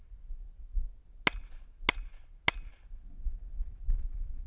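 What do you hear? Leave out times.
Smith & Wesson M&P pistol fired about eighteen times, mostly in quick pairs with short pauses between, each shot a sharp crack with a brief echo. A low rumble runs beneath the shots.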